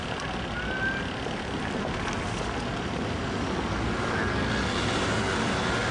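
City street traffic: a steady rumble of passing cars, growing louder toward the end and then cutting off suddenly.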